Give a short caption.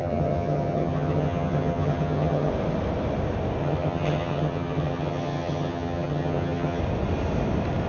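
Boeing 737-800's CFM56-7B jet engines at takeoff thrust: a steady, broad rumble during the takeoff roll.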